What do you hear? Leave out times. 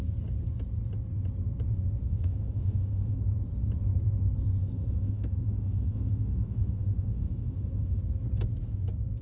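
Car driving along a road, heard from inside the cabin: a loud, steady low rumble of road and engine noise with a faint steady hum above it.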